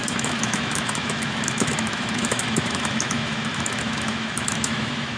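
Typing on a computer keyboard: a faint, quick, irregular run of key clicks that thins out near the end.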